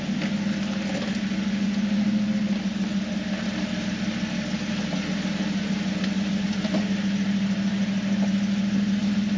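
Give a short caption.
A Jeep's engine crawling in low gear, heard from inside the cab: a steady low note.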